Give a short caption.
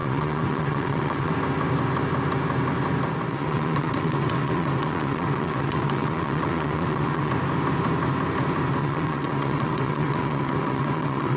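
A small electric machine motor running steadily.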